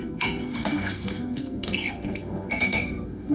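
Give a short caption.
A metal spoon clinking against a spice jar and the slow cooker's crock as seasonings are added.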